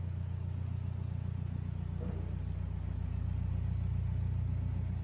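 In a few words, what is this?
boat engine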